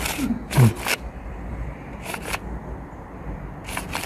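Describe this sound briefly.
Plastic recoil starter cover of a chainsaw being handled while a new starter rope is fitted.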